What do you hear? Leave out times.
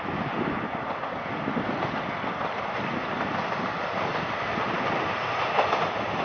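Diesel railcar train passing.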